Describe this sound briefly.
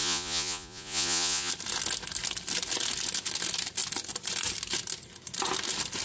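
Thin clear plastic zip-lock bag crinkling and rustling as hands open it and work a small figurine out of it, with a few sharper crackles.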